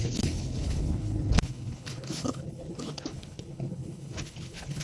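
Low hum and rumble from underneath a 2019 Ford Expedition, heard inside the cabin while driving: an abnormal rubbing-like drivetrain noise that the mechanic judges already severe. About one and a half seconds in it cuts off sharply with a click, leaving a fainter low rumble with light ticks.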